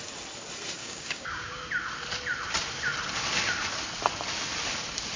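Baby pig-tailed macaque squealing: a run of four or five short high cries, each falling in pitch, about two a second, followed by a single sharp click.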